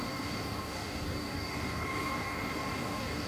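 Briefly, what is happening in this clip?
Röders RXU1000 high-speed milling spindle at 16,000 rpm, finish-milling hardened 1.2311 tool steel with a 3 mm carbide barrel cutter. It gives a steady whine of several held tones over an even hiss.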